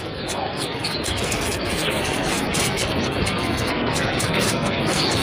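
Outdoor field ambience: a steady hiss with faint, scattered bird chirps.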